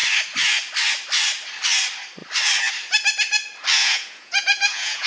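Parrot squawking: a quick series of about a dozen raspy squawks, broken twice, about three and a half and four and a half seconds in, by short runs of faster, more tuneful chatter.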